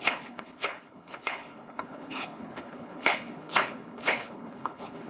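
Kitchen knife slicing shallots on a cutting board: about eight sharp, irregular taps.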